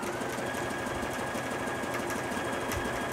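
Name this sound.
sewing machine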